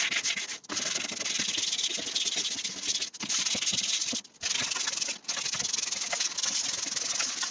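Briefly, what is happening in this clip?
Sandpaper rubbing by hand along the grooves of a knotty wooden cabinet door panel.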